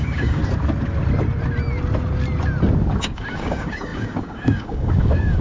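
A flock of birds calling, many short chirping calls overlapping, over a steady low rumble. A sharp click just past three seconds in and a brief thump shortly before the end.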